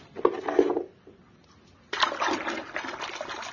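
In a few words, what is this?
water sloshing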